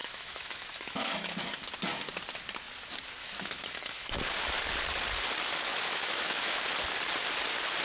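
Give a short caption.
Wood fire crackling and popping in a small metal tent stove.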